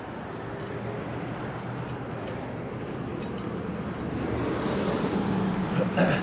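Steady rush of wind, tyre and traffic noise from a moving bicycle beside freeway traffic. It grows louder about four and a half seconds in as a car approaches.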